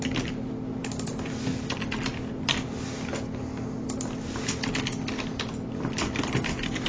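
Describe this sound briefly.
Typing on a computer keyboard.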